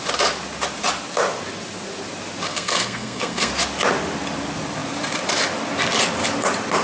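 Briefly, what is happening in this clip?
Knife slicing lemons into rounds by hand, with irregular sharp clicks and taps as the blade cuts through the rind and the slices are set down on a plate.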